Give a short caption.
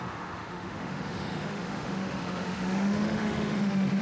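Ambulance van's engine running as it drives off, its pitch rising and wavering with speed.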